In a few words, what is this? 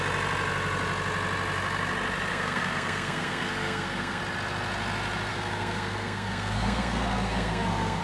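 wheel loader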